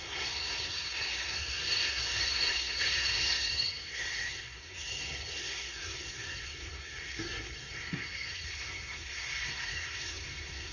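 Coal cars of a long BNSF freight train rolling past, a continuous rolling rush of steel wheels on rail with high-pitched wheel squeal.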